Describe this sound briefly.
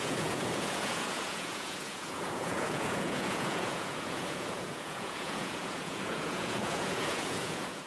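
Sea waves washing in, rising and falling back in about three slow surges.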